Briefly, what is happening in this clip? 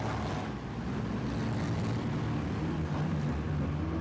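Demolition derby cars' engines revving hard together, their pitch rising and falling as they accelerate and ram, with occasional crunches of car bodies colliding.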